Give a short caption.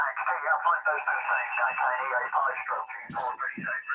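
A man's voice on single-sideband amateur radio, received from the other station and coming out of the transceiver's speaker. It talks without a break and sounds thin and narrow.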